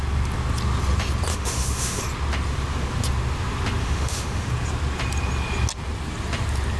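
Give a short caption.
Steady low rumble of a car's idling engine heard inside the cabin, with a few sharp clicks of metal spoons against a plastic tray.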